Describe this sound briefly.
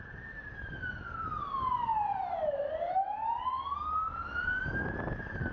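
Emergency vehicle siren wailing.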